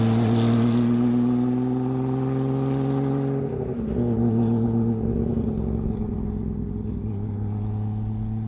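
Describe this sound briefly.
Porsche 997 GT3 rally car's flat-six engine under acceleration, its pitch climbing slowly.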